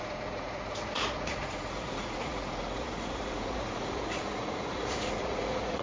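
Steady room hum and hiss, with two brief sharp clicks: one a little under one and a half seconds in and one near the end.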